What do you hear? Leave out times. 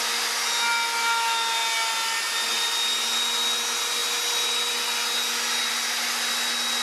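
Bosch plunge router running at full speed while it is pushed across a board in a surfacing jig, flattening the wood: a high, steady whine.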